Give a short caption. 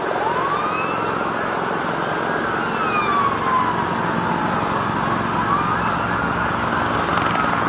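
Emergency vehicle sirens, more than one at once, wailing in slow rising and falling sweeps.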